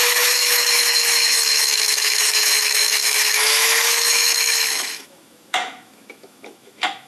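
Electric angle grinder with a grinding stone running steadily against a steel injector sleeve, trimming the protruding sleeve flush with the face of a D-110 tractor engine's cylinder head. It stops about five seconds in and is followed by two short metallic knocks.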